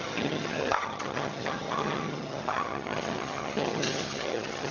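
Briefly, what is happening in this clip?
Busy bowling alley: balls rumbling down the wooden lanes and pins clattering on several lanes, with repeated sharp knocks and voices chattering underneath.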